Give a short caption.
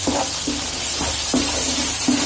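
Thick onion-tomato masala sizzling in a frying pan while a wooden spatula stirs it.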